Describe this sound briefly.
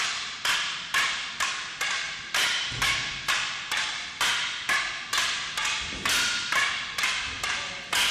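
Wooden bokken practice swords striking one another in paired sword practice.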